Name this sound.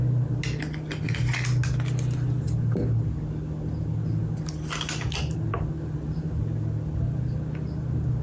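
plastic bottles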